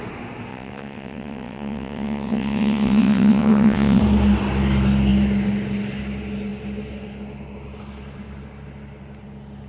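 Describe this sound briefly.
A motor vehicle passing by.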